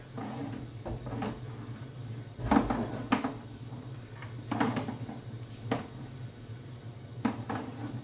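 Sewer inspection camera being pulled back through the pipe, its push cable and reel giving irregular knocks and clunks, about half a dozen, over a steady low hum.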